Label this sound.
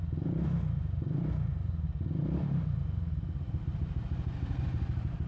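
scooter engine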